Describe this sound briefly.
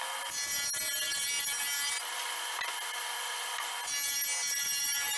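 A Craftsman radial arm saw running through a crosscut on a plywood shelf, its pitch sliding slightly down. After a sudden break, a table saw runs steadily and cuts three rasping passes as plywood shelves are fed on edge past the blade, grooving their front edges for face-frame splines.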